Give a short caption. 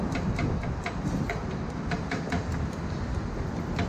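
Metal takoyaki picks clicking and tapping against a takoyaki pan as the balls are turned.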